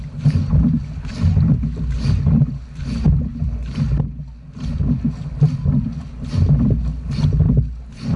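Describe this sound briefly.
Dragon boat crew paddling.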